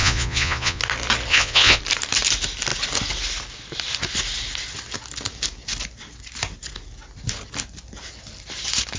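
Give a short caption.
Origami paper rustling and crinkling as a multi-layered paper top is folded, creased and its flaps tucked in by hand.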